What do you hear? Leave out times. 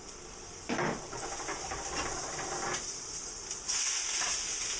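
Sliced bell peppers sizzling in butter in a frying pan, stirred with a utensil that knocks and scrapes against the pan a few times.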